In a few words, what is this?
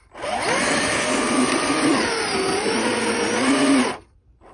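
RC car motor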